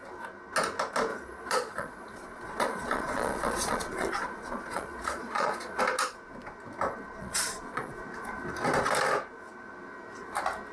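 Irregular light clicks and metallic clinks of a screwdriver undoing small screws from an LCD TV's circuit board and metal chassis, with the screws and parts being handled.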